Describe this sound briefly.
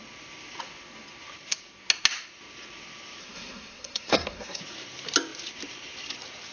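A 3D printer running steadily with a faint whine, under scattered sharp metallic clinks and knocks from hand tools working on the engine as the carburettor and manifolds come off.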